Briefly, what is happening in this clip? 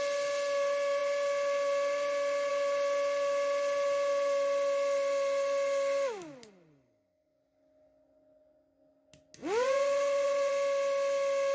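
Small high-speed DC drone motor with a plastic propeller, powered from a supercapacitor bank, whining at a high pitch as it is switched on and off.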